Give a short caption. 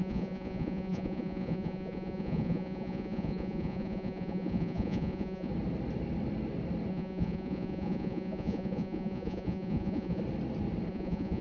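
Cabin noise inside an Airbus A321 taxiing into the gate after landing: a steady low rumble of the engines at idle and the airframe rolling, with a few faint clicks.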